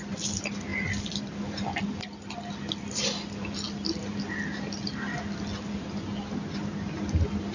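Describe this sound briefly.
Close-up eating sounds: wet chewing and irregular mouth clicks and smacks as rice and fried hilsa fish are eaten by hand. A steady low hum runs underneath.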